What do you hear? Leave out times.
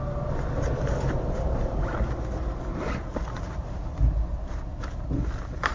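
Handling noise of clothing and belongings being moved and rummaged through inside a vehicle: rustling with scattered sharp clicks and knocks, over a steady low rumble.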